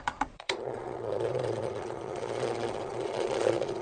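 Ryobi benchtop drill press running, its twist bit boring a screw hole through a plywood template. A few light clicks come first, then a steady motor hum starts under a second in.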